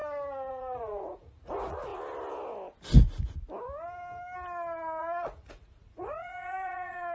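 Kitten yowling in three long drawn-out cries while guarding a plush toy that a hand is reaching for. The first cry falls in pitch, a rough noisy stretch comes between the first two, and a loud bump sounds about three seconds in.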